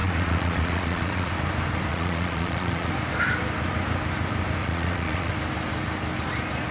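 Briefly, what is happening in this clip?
Steady hiss of rain, with the low rumble of cars driving through water on a flooded street.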